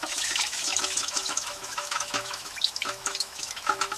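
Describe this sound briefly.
Old gasoline pouring from the filler neck of a Honda pressure washer's plastic fuel tank and splashing unevenly into a bucket of fuel.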